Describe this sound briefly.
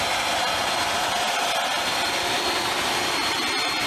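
Abrasive cut-off (chop) saw starting up suddenly and running at full speed.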